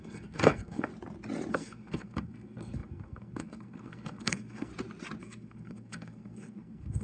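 Clear plastic toy packaging being handled and pried open: scattered sharp clicks, crinkles and taps of the thin plastic and cardboard box.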